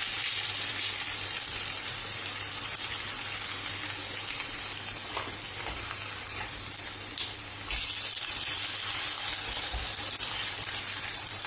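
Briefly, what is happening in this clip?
Potato and carrot pancakes frying in olive oil in a pan.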